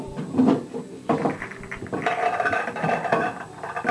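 Pool balls clacking against one another as they are pulled from the pockets and gathered into the triangle rack, a run of sharp clicks that thickens into a clatter partway through.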